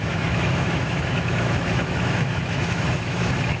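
Antique farm tractor engine idling steadily.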